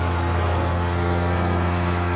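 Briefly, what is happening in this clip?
Paramotor engine and propeller running steadily in flight, heard from the pilot's rig.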